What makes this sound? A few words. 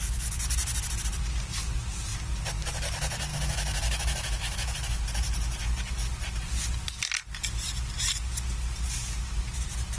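pencil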